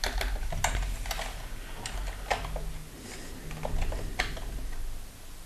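Typing on a computer keyboard: irregular keystrokes while code is being entered.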